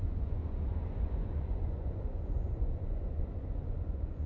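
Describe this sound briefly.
Boeing 747-400F's four Pratt & Whitney PW4000 turbofans at takeoff thrust: a deep rumble that fades steadily as the freighter rolls away down the runway.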